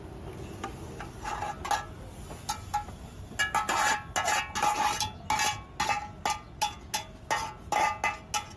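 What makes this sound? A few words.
spatula on pan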